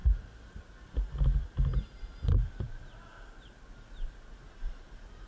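Dull thumps and knocks as a person climbs into the seat of a stationary two-seat go-kart, with its engine off. The loudest is a sharper knock about two seconds in, and a few softer bumps follow.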